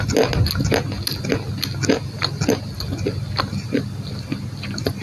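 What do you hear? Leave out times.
Close-miked biting and chewing of a slate pencil.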